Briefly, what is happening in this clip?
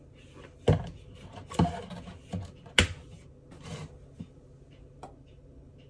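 Kitchen utensils being handled while ingredients are measured into a bowl: light clicks and knocks of a plastic measuring spoon and a bottle, and a spoon against the bowl.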